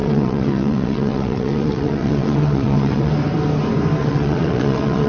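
Steady low rumble of a shopping cart's wheels rolling over a smooth store floor, over the constant hum of refrigerated display cases.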